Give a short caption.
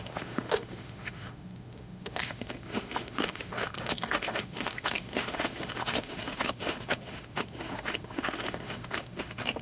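Close-miked chewing of crispy fried chicken: a dense run of sharp crunches and wet chewing, with a few louder crackles standing out.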